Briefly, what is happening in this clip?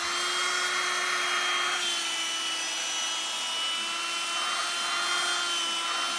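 Small red handheld vacuum cleaner running with a steady motor whine, its suction rush swelling and fading again and again as the nozzle is worked over a cat's fur.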